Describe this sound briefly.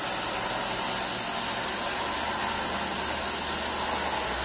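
Dyson DC21 canister vacuum starting up.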